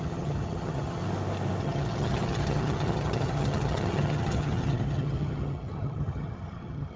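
Rotary snow blower on a diesel-electric rack-railway service vehicle running and throwing snow: a steady low hum under a hiss of blown snow. It eases off from about five and a half seconds in and falls away near the end as the throwing stops.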